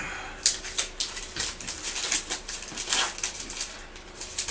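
Clear plastic shrink-wrap crinkling as it is peeled off a cardboard box, with irregular crackles, clicks and small knocks from the box being handled.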